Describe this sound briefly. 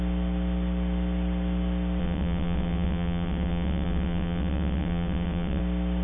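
Steady electrical mains hum with a faint hiss, unchanging throughout, and no other sound.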